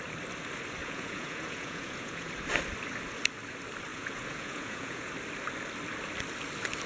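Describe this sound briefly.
Shallow stream running steadily over stones. A few brief clicks sound over it.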